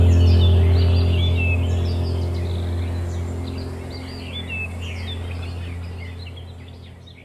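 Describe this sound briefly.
Many small birds chirping and twittering over a steady low drone.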